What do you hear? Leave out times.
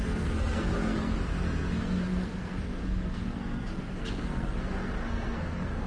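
Road traffic on a city street.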